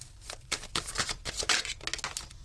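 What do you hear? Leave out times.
Tarot cards being shuffled by hand: a rapid, irregular run of card flicks and snaps.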